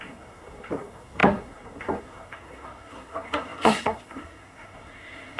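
Irregular small clicks and taps as the tuning machine on a classical guitar's slotted headstock is turned by hand to wind on a new nylon string, with fingers handling the string and peg; the sharpest clicks come about a second in and again near the end.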